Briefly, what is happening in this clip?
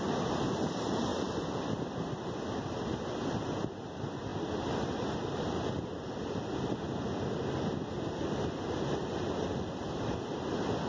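Atlantic surf breaking over rocks and foaming through the channels between them: a continuous rush of water that swells and eases slightly.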